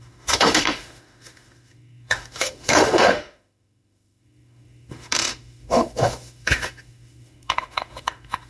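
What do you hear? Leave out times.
Hard plastic Tech Deck ramp pieces being handled and set down on a tabletop: irregular clicks, knocks and short clattering scrapes, with pauses in between.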